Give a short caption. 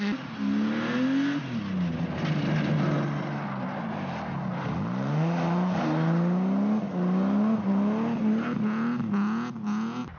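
Rally cars passing close one after another on a snowy stage, their engines revving up and dropping back again and again through gear changes and corners, over a hiss of tyres on snow. The sound cuts abruptly from one car to the next several times.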